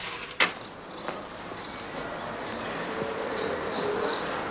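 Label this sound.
typewriter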